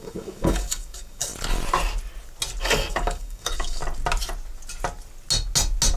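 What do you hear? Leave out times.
Metal spoon stirring food in a stainless steel cooking pot, scraping and clinking against the metal.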